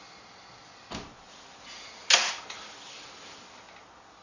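Handling and shooting noises from a BSA Lightning SE spring-piston air rifle: a dull clunk about half a second in, a loud sharp snap about halfway through, and a lighter thump at the end.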